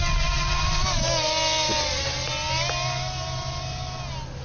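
Lian Sheng LS114 mini quadcopter's motors and propellers buzzing in flight, a steady whine whose pitch wavers and sags slightly as the throttle changes. A low rumble sits under it, strongest in the first second.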